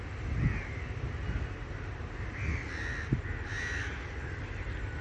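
Crows cawing, several separate calls spread through the few seconds, over a steady low rumble.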